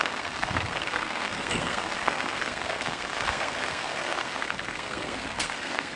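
Heavy rain pouring down steadily, an even hiss of a downpour.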